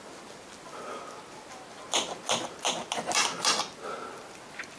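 A kitchen knife clicking against a ceramic plate while cutting through a seitan loaf: about six sharp clicks in quick succession, starting about one and a half seconds in, with faint scraping between them.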